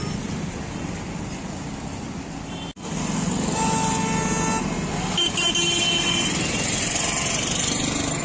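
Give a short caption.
Road traffic in a jam: vehicle engines running with steady traffic noise and vehicle horns honking.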